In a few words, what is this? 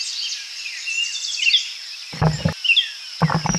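soda bottle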